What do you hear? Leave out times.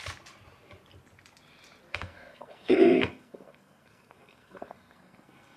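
Light handling noise of plastic straw wrappers being torn off and straws pushed into small juice cartons: scattered clicks and crinkles.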